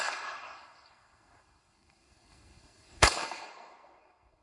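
Two gunshots, one right at the start (from a pistol) and another about three seconds later, each trailing off in an echo.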